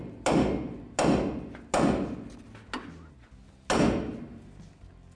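Hammer striking a pickle fork (ball joint separator) wedged under the lower ball joint to break its tapered stud free of the steering knuckle. Sharp metal-on-metal blows about every 0.7 s, each ringing out. A lighter blow lands near three seconds in and a last hard one about four seconds in.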